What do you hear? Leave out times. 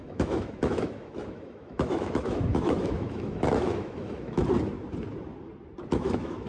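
Aerial fireworks display.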